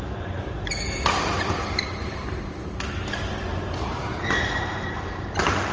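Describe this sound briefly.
Badminton doubles rally: rackets striking the shuttlecock in sharp hits at irregular intervals, echoing in a large hall over a steady low hum.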